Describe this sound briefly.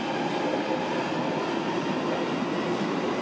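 London Underground Northern Line 1995 Stock train pulling out of the platform and accelerating into the tunnel. Its motors give a whine that rises steadily in pitch over the loud, continuous rumble of wheels on the rails.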